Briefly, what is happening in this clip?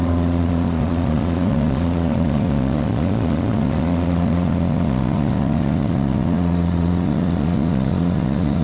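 Underwater, a scuba diver's regulator breathing and bursts of exhaled bubbles, irregular and fairly quiet.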